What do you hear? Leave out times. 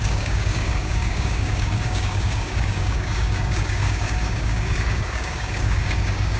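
Sailboat under way: a steady low rumble, with wind buffeting the microphone and water washing along the hull.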